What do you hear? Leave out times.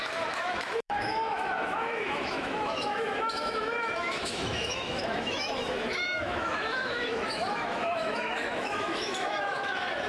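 A basketball dribbling on a hardwood gym floor during a game, with spectators' voices carrying through the large, echoing hall.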